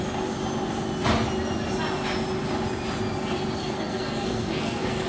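Beko washing machine running its wash cycle: a steady motor hum and drum rumble. There is a sharp knock a little over a second in and a few fainter knocks after it.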